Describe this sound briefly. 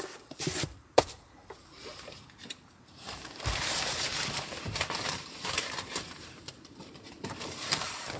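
Fabric rustling with irregular small knocks, clicks and scrapes as gear is handled and camouflage-print fabric is hung inside a small van's cargo area, broken by brief quiet gaps.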